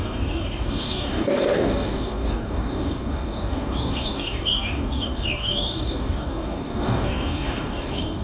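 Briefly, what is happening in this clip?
Small birds chirping and twittering over steady outdoor background noise.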